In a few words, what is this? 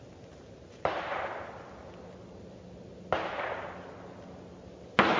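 gunshot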